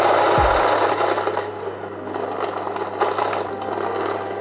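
Fellow Ode Brew Grinder's motor and flat burrs grinding a 30 g dose of coffee beans. About a second and a half in the grinding noise falls away, leaving a steady motor hum with sparse crackles of the last beans.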